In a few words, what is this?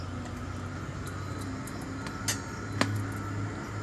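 grinding stone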